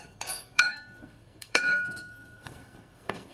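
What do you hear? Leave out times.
Hammer blows on a steel tube driving a tapered roller bearing down onto a lathe spindle: about ten heavy, ringing strikes.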